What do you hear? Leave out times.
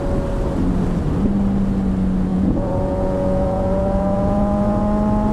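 Motorcycle engine running at riding speed.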